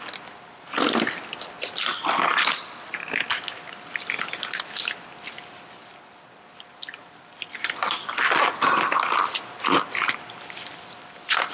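Disposable latex gloves being pulled onto both hands: irregular crinkling and rustling in several bouts, with a quiet pause in the middle.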